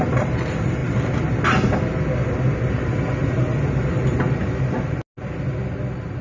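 Large Kobelco crawler excavator's diesel engine running steadily with a deep, low drone as the machine moves on its tracks off a transport trailer. A few faint knocks come through it. The sound cuts out completely for a split second a little past four and a half seconds in, then carries on.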